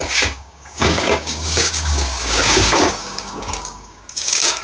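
Hands handling packaging: irregular rustling of paper and plastic with light knocks and a low rumble of bumps about a second in.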